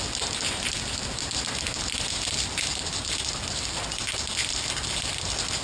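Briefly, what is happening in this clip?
Rain and water drips pattering, with many irregular sharp ticks of drops landing close to the microphone over a steady low rumble.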